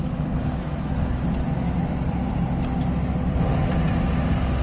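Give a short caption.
Diesel engine of a Kubota SVL90-2 compact track loader running steadily under load as it works a Harley power rake through loose topsoil.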